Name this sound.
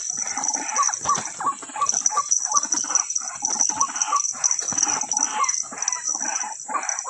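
waterhen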